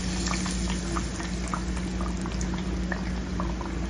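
Floured bluegill fillets sizzling in hot frying oil in a cast iron skillet as they are laid in, a steady sizzle with many small scattered crackles and pops.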